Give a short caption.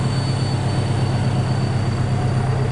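PKP SU42 (Fablok 6D) diesel locomotive's engine opening up to pull a passenger train away from a standstill.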